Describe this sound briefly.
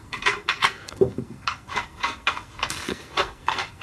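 Small metal parts of a laminate floor cutter clicking and clinking as bolts are turned with an Allen key.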